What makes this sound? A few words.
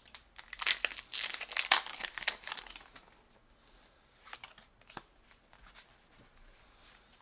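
booster pack wrapper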